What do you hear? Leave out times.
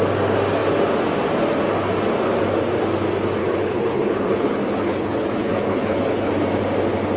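Passenger train running along the line past the platform: a continuous rumble of wheels on rail with a low steady hum.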